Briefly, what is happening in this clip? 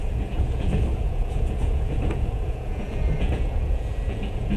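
Passenger train running along the line, heard from inside the carriage: a steady low rumble of wheels on the rails with scattered faint clicks.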